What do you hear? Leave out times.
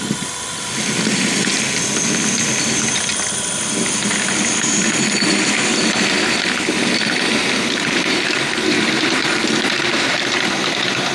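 Model G5 tank locomotive drawing its coaches out of a station on a model railway: a steady hiss of steam-engine sound with frequent sharp clicks of the wheels over rail joints and pointwork.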